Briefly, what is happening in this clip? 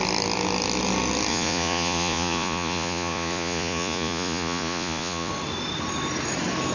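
Truck engine running steadily as the truck is manoeuvred, with its reversing alarm giving a repeated short beep.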